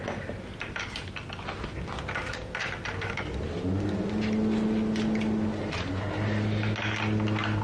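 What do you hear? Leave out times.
Metal clicks and taps of a socket on a long extension as motorcycle spark plugs are loosened and lifted out of the cylinder head.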